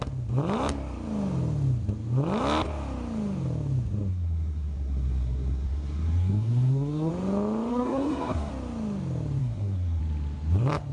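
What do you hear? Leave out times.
2009 Maserati Quattroporte S's Ferrari-derived 4.7-litre V8, heard at its quad exhaust tips, being blipped repeatedly from idle. The revs climb sharply and fall straight back, about a dozen times, with one slower, longer rev late on.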